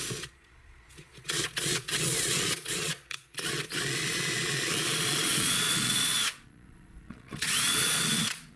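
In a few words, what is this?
power drill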